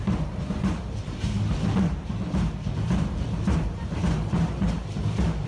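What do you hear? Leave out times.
Matachines dance accompaniment.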